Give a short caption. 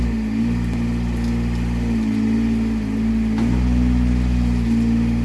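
Engine of a compact wheeled mini loader running steadily under the operator as it drives and works its front bucket, the engine note shifting several times in pitch.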